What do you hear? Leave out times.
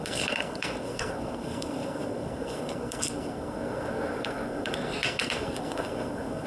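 Small metal clicks and ticks from a hand-turned hex driver tightening the bolts of a golf-cart motor's electromagnetic brake. They come irregularly, one or two at a time, over a quiet room tone.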